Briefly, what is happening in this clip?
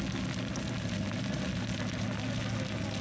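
Formula Offroad buggy's engine running hard on a steep dirt hill climb.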